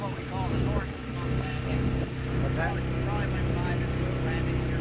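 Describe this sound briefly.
Motorboat engine running steadily under way, a constant low hum heard from aboard the boat, with voices over it.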